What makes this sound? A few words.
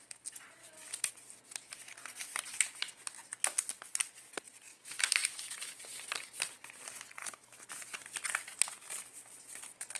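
packaging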